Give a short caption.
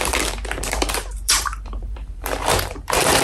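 Clear plastic wrapping crinkling as it is handled and pulled at.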